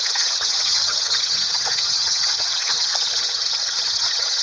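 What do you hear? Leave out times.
Pieces of traíra fish deep-frying in hot oil in a disco (plow-disc frying pan): a steady, loud sizzle with scattered small crackles.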